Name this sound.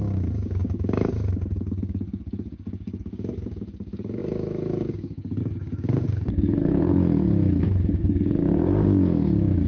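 dirt bike engine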